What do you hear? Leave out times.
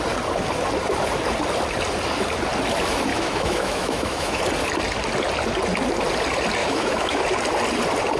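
Small lake waves lapping and splashing against shoreline rocks.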